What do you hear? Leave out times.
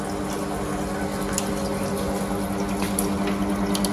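Desktop filament extruder running, its electric drive motor giving a steady hum of several tones, with a few faint clicks.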